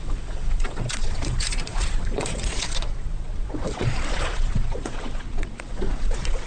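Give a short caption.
Choppy lake water slapping against the hull of a bass boat, with wind buffeting the microphone as a constant low rumble.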